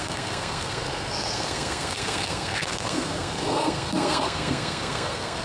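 Steady outdoor background hiss with a few light clicks and brief rustles as a steel wire saw is handled and fitted around a tree root, before the sawing begins.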